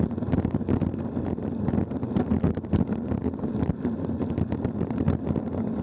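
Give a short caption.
Wind rushing over the microphone of a camera mounted on a moving bicycle, with steady road rumble and frequent small knocks and rattles as the bike rolls over the pavement.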